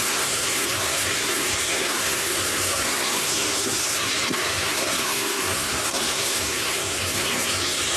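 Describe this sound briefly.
Mutton frying in spice paste in a nonstick kadai, with a steady sizzle, while a metal spatula stirs and scrapes the pan. The spatula knocks against the pan in scattered clicks. This is the kosha stage, the meat being browned in the masala.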